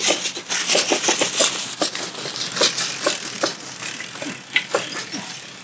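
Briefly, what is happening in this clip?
Bicycle rattling and clicking as it is ridden along the street.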